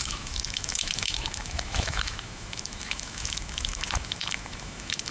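A spatula stirring fried potato and onion chunks into beaten egg in a glass bowl. It makes an irregular run of wet squishes and sharp clicks, thickest and loudest about half a second in.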